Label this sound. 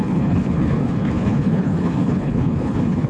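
jet engine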